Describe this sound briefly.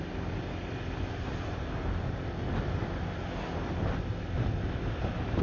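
Wind buffeting the microphone over the steady running of a Honda automatic scooter's engine and its tyres on the road, cruising at an even speed.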